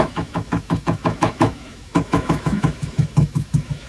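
Paintbrush dabbing rapidly against a flat canvas panel lying on a table, stippling in leaves: a run of faint, even taps about five a second, with a short pause about two seconds in.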